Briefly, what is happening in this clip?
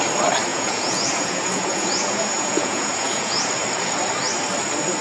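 Steady high-pitched insect drone, likely crickets.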